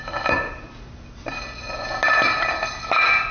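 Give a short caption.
Metal parts knocking together.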